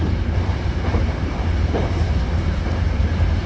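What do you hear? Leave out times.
Hankyu Kyoto Line electric train running between stations, heard from inside the car by the doors: a steady low rumble that grows louder over the run, with a few short clicks.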